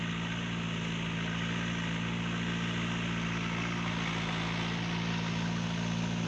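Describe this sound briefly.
John Deere 5085M tractor's four-cylinder diesel engine running at a steady pitch under load while pulling a moldboard plow through the field, growing louder as the tractor approaches.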